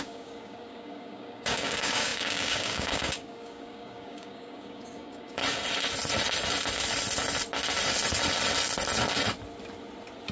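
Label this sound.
welder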